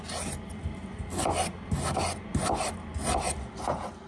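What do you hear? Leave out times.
Chef's knife chopping vegetables on a wooden cutting board.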